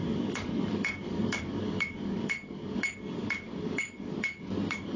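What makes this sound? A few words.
hammer on anvil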